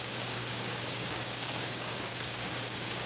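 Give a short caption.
Pencil painting machine running: a steady hiss over a low, even hum.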